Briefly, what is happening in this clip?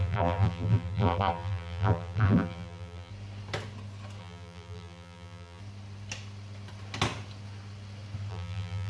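Wooden spatula stirring, pressing and scraping thick mung bean filling in a nonstick frying pan.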